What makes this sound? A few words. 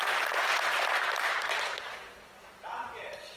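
audience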